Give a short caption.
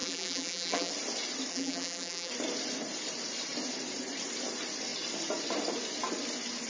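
Ghee sizzling in an aluminium pot on the stove, a steady hiss, while a wooden spatula stirs it, with a few soft knocks and scrapes of the spatula against the pot.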